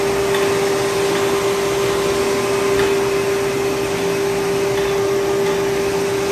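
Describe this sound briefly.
Océ Arizona flatbed printer running as it prints: a steady hum with one constant mid-pitched tone over an even whirring hiss.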